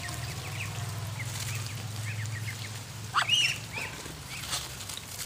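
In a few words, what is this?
duck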